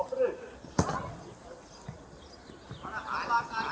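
A football kicked once on an artificial pitch, a sharp thud about a second in, amid brief shouts from players and coaches, with one longer high shout near the end.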